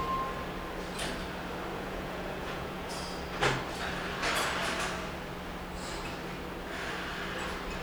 Soundscapes > Urban
Sky Princess being loaded at Southampton Docks Lots of beeping and banging/crashing from the loading machinery.